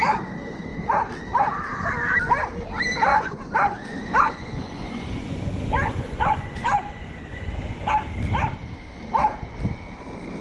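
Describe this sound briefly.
Welsh corgi barking in bursts of short, sharp barks while chasing a radio-controlled toy truck.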